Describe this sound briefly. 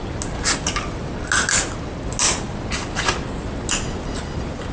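Close-miked eating sounds of snow crab and shrimp.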